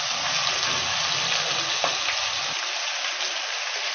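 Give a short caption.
Marinated boal catfish pieces frying in hot mustard oil in a kadai: a steady sizzling hiss with a few faint pops.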